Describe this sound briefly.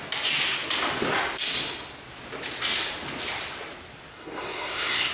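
A series of short swishes and rustles from a person performing an iaido sword kata: the cloth of the gi and hakama, bare feet moving on the mats and the sword being handled.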